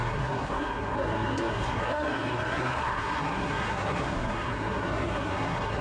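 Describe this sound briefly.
Lamborghini Super Trofeo race car's V10 heard from inside the cockpit at racing speed. It pulls hard with the pitch rising slowly.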